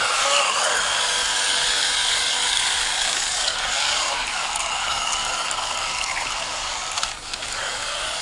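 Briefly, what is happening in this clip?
Battery-powered radio-controlled boat running on the water, its electric motor whining with a pitch that shifts as the throttle changes.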